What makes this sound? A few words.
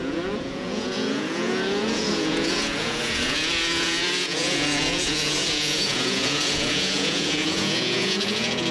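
motorcycle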